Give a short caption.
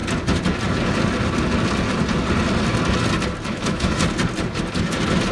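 Automatic car wash brushes and water spray beating on the car's body and rear window, heard from inside the cabin as a loud, continuous wash noise.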